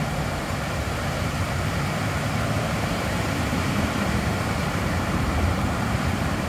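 Steady low mechanical hum, a few low tones over a faint outdoor noise wash, with no clear change in pitch or level.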